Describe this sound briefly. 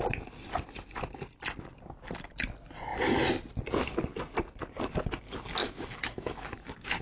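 A person eating jajangmyeon, thick noodles in black bean sauce: wet chewing and smacking throughout.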